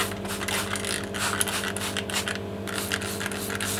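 Trigger spray bottle squirting soapy water over a pressurized ball-lock keg to check it for a CO2 leak: a quick run of short hissing sprays, about three or four a second, with a brief pause near the middle. A steady low hum runs underneath.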